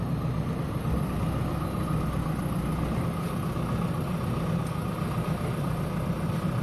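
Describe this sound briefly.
JCB backhoe loader's diesel engine running steadily.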